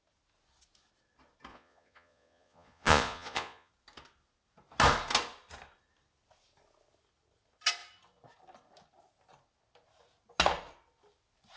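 Parts of a Hoover 402 vacuum cleaner being handled with the motor off: four loud clunks and clatters a few seconds apart, with light handling noises between them.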